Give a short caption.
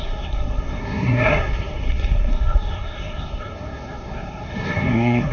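Ewes and newborn lambs bleating.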